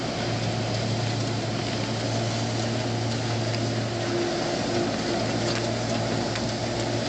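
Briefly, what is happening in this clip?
John Deere tractor's diesel engine running steadily as it pulls a cotton module builder off a finished module.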